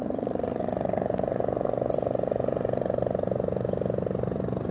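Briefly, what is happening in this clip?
Helicopter taking off and climbing toward the listener, its rotor and engine sound growing steadily louder.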